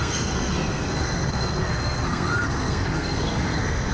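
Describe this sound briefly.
Birds calling again and again over a steady low hum of city traffic. A faint steady high tone runs along underneath.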